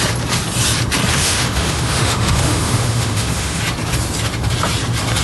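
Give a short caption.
Paper towel wiped back and forth over a glass-ceramic cooktop.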